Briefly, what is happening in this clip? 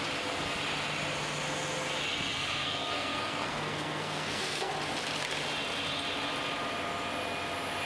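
Diesel engine of a long-reach demolition excavator working under load, its pitch stepping up and down as the hydraulics work, with a thin high whine at times. Over it runs a constant rough noise of concrete and masonry crumbling and debris falling as the grapple tears the building apart.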